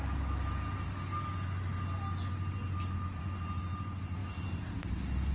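Steady low background rumble, with a single sharp click about four and a half seconds in.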